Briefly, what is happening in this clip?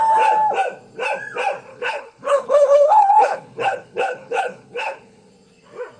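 Several village dogs barking and yelping in quick runs, mixed with longer pitched cries that bend up and down.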